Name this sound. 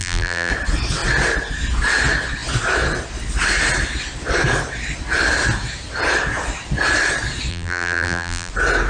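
breathing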